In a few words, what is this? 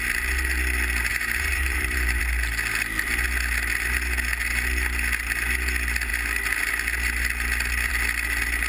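snowmobile engine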